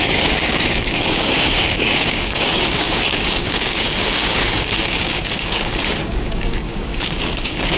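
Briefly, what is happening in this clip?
Plastic bag crinkling as it is handled, in a run of irregular rustles.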